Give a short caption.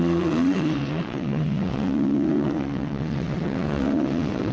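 Kawasaki KX250F's single-cylinder four-stroke engine being ridden hard, revving up and shutting off again and again.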